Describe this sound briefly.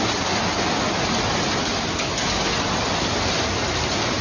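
Heavy downpour: a steady rush of rain, with scattered sharp ticks of drops striking nearby surfaces.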